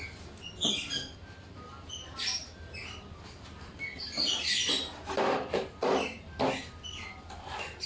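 Hands rubbing and handling a sanded wooden panel on a tile floor, with three sharp knocks of the wood about halfway through. Short high chirps and squeaks come and go throughout.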